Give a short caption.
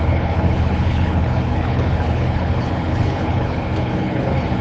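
An engine running steadily at a constant speed, a continuous even hum with no revving.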